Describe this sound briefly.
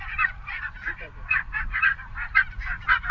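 A flock of geese honking.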